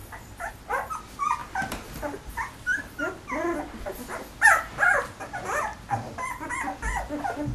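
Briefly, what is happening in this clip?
A litter of 13-day-old golden retriever puppies whimpering and squeaking.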